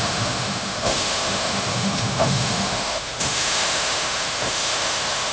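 Shower water spraying, a steady hiss that jumps abruptly in level a few times where short shots are joined.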